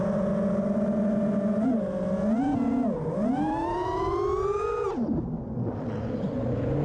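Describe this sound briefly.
FPV racing quadcopter's brushless motors (Hobbywing XRotor 2207) spinning Ethix S3 props, a high whine that rises and falls with throttle.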